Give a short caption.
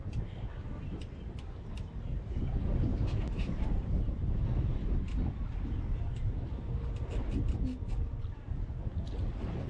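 Heavy wind buffeting the microphone over the wash of the sea against a small boat, with scattered sharp clicks and knocks throughout.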